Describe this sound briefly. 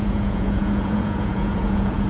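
A dog eating rice from a plastic bowl.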